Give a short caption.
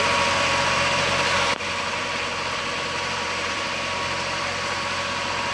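A small passenger boat's engine running steadily, with a steady hum over a rushing wash of water and wind.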